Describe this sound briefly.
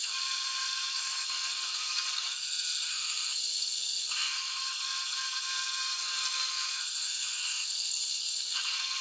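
Milling machine spindle running a two-flute slotting cutter through cold rolled steel, cutting a slot.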